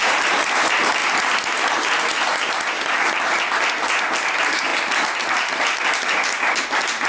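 Audience applauding, breaking out suddenly and keeping up a steady clapping.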